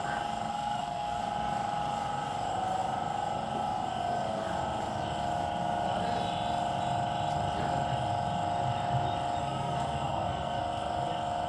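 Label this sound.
engine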